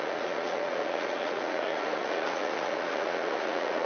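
Inside a moving city bus: steady engine and road noise with a faint steady whine and occasional light rattles.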